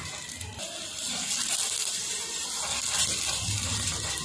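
Oil sizzling under a paratha frying on a hot tawa, with a steel spoon scraping over the paratha as it spreads the oil.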